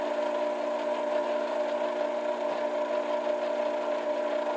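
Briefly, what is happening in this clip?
Benchtop metal lathe running at a steady speed with its chuck spinning an acrylic pipe-stem blank, giving a constant, even machine whine.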